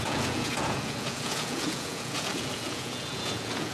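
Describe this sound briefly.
Fritters deep-frying in a large kadai of hot oil: a steady sizzle.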